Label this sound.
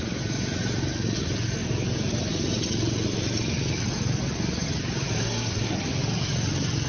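background rumble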